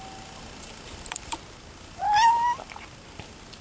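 A domestic cat meows once, a short call rising in pitch, about two seconds in, after two sharp clicks.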